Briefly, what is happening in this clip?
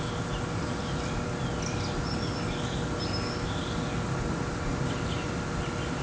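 An insect trilling steadily at a high pitch, with scattered short bird chirps and a faint low rumble underneath.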